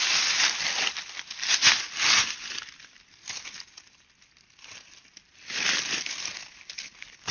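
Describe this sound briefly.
Dry fallen leaves crackling and rustling as a hand pushes through the leaf litter around a porcini mushroom, in two long irregular spells with quiet gaps between.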